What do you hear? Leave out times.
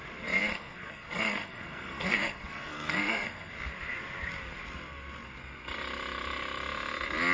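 Motocross dirt bike engine heard up close from the bike itself, revs repeatedly rising and falling as it is ridden round the track.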